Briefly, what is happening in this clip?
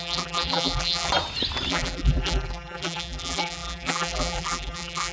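Irregular sharp cracks and clicks, a dozen or more, as scaled chunks of a giant catla carp are pushed through bonti blades (curved blades fixed on wooden blocks).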